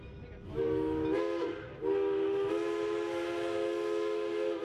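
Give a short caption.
Steam whistle of the 1920 Baldwin 0-6-0 steam locomotive blowing, several notes sounding together as a chord.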